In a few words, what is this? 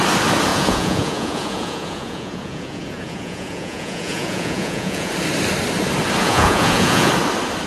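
sea waves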